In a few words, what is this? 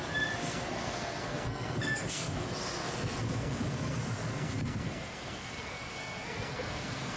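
bus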